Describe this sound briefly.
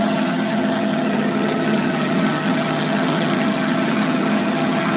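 Sears 18/6 Twin garden tractor's twin-cylinder engine running steadily just after a cold start in freezing weather.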